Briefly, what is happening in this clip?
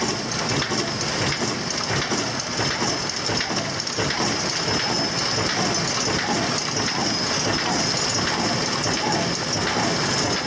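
MBO ZSF 66 thread sealing machine running with a steady mechanical hiss and a thin high whine.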